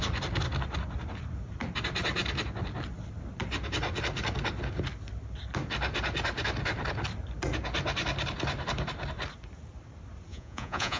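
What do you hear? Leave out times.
A coin scraping the latex coating off a scratch-off lottery ticket, faint and quick, in runs of rapid strokes broken by short pauses.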